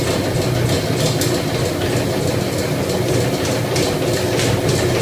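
Homemade magnet-driven crankshaft rig running on a small 12 V DC electric motor: a steady low hum of the motor and spinning flywheels, with irregular light ticks and clicks from the linkages.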